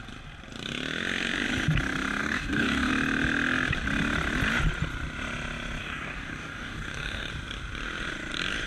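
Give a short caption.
Dirt bike engine running while ridden, with many sharp knocks from the bike over rough ground.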